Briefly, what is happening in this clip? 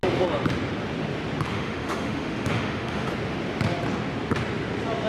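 Basketball bouncing on a hardwood gym floor and off the rim during shooting practice, with irregular thuds in a reverberant hall.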